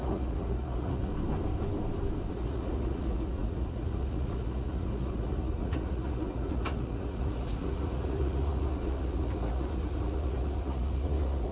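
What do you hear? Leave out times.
Alstom Coradia LINT 54 diesel railcar running, heard from the driver's cab: a steady engine drone and rolling noise.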